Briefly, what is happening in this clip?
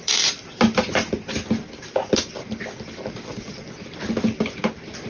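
Scattered light clicks and taps of a screwdriver and hard plastic chassis parts as screws are backed out of the shock mounts on a Tamiya TL01 radio-control car.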